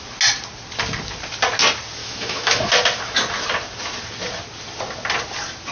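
Handling noise of insulated wires being drawn through a knockout in a steel breaker-panel enclosure by gloved hands: a sharp click about half a second in, then scattered clicks and scrapes.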